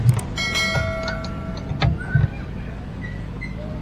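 A bell-like metallic chime rings out about half a second in and fades over about a second and a half. It comes between a few dull knocks.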